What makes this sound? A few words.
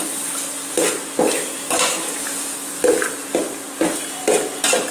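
ladle stirring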